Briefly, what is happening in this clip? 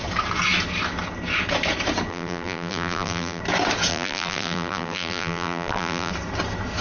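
Vacuum-sealed plastic bags of ribs crinkling and rustling in irregular bursts as they are handled and put into a steel pot of water, with light knocks against the pot.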